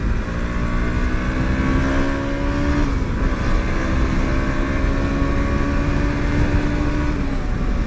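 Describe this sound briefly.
KTM Duke motorcycle's single-cylinder engine accelerating hard.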